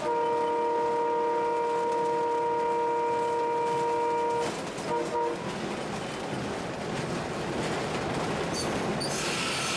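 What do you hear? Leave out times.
Inside the cab of an Alco WDM3A 3100 hp diesel locomotive running at speed: steady engine and rail noise.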